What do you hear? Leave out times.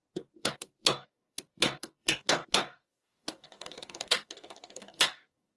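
Small neodymium magnet balls clicking sharply together in quick runs as rows and blocks are snapped onto each other.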